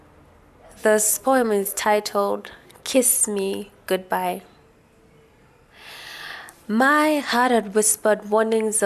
The Book Cafe, Harare, Zimbabwe - More Blessings, “Kiss me good-bye…”
More Blessings, “Kiss me good-bye…”
more poems from More Blessings and Upmost at :
13 October 2012, 16:50